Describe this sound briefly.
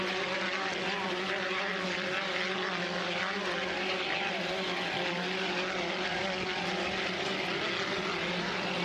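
Racing hydroplanes' engines running at speed: a loud, steady engine drone that holds nearly one pitch throughout.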